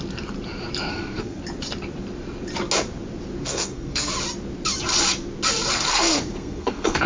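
A man drinking from the spout of a jug, heard as a string of short gulps and breaths, then a louder sound falling in pitch near the end.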